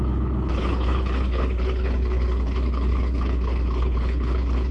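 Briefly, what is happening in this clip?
Ford Mustang GT 4.6L three-valve V8 idling through long-tube headers, high-flow cats and muffler deletes, with stock camshafts.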